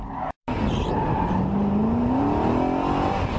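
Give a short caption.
BMW E30 drift car's engine revving hard.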